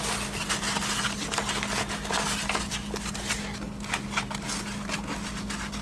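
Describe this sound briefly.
Crinkling and rustling of a Schluter waterproofing membrane flashing being folded and pressed by hand around a linear shower drain.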